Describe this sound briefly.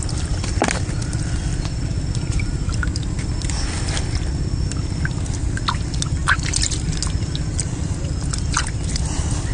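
Hands splashing and scooping in shallow muddy water among wet leaves, with scattered sharp splashes and drips.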